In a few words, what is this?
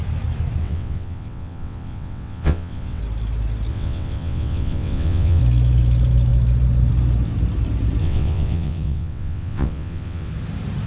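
car engine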